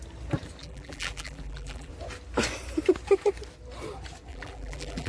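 Several young German shepherd cross puppies lapping and slurping milk from a plastic bowl: a run of quick wet clicks and smacks. About three seconds in come three short squeaky sounds in quick succession, and near the end a dull knock.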